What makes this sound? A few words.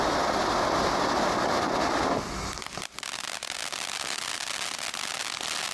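firework fountain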